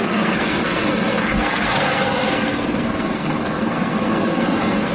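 Helicopter coming in low to land, its rotor and engine running steadily.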